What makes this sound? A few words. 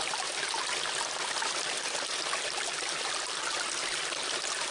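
stream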